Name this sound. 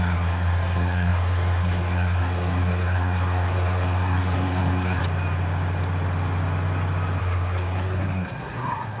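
bulldozer engine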